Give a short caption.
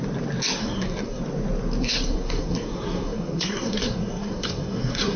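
Mouth sounds of a person eating air-fried chicken wings close to the microphone: wet chewing and lip-smacking, with a handful of short, sharp smacking clicks.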